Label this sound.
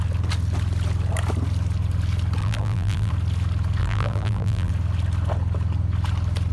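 water splashing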